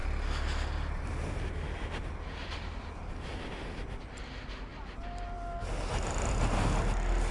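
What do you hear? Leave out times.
Road traffic noise with a steady low wind rumble on the microphone.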